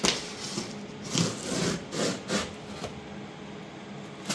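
A large cardboard shipping box being handled by hand: a sharp knock, then several rough scraping and rubbing sounds of cardboard, and another knock near the end.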